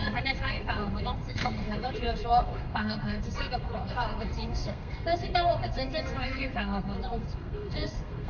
National Chiang Kai-shek Memorial Hall, Taipei - Civic Forum
anti–nuclear power, Civic Forum, Sony PCM D50 + Soundman OKM II
14 June, ~22:00